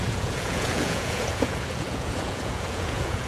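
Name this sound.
boat engine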